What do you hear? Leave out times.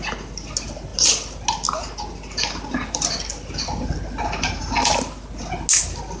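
Irregular sharp clicks and taps from pet parrots in a wire cage.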